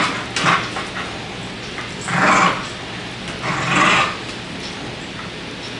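An Australian cattle dog and a Yorkshire terrier puppy play-growling at each other in rough play, in about four short bursts.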